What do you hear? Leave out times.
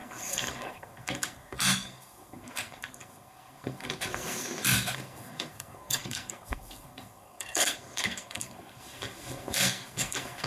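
K'nex plastic rods and connectors being snapped together by hand.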